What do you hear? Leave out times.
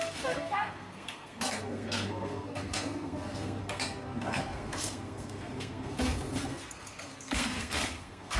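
Plates, stainless steel serving pans and serving spoons clinking and clattering at irregular intervals as food is plated.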